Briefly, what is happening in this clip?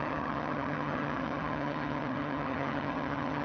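JCB 3DX backhoe loader's diesel engine running steadily under hydraulic load as the backhoe digs and loads soil, with a constant hum.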